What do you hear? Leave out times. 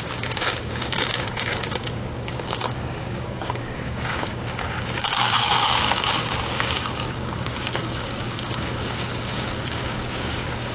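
Plastic bag of dry rice crinkling and uncooked rice grains pouring, in a few short rushes, into a measuring cup and a metal saucepan.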